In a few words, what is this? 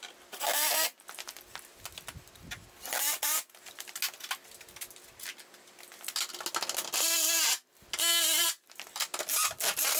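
cordless drill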